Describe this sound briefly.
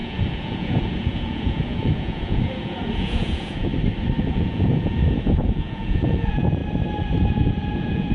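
Trenitalia ETR425 'Jazz' electric multiple unit moving through the station. Its steady electric whine of several tones sits over a rough, uneven rumble.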